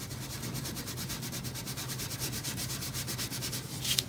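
Wax crayon rubbed rapidly back and forth on paper, coloring in a solid area: a faint, even run of quick strokes.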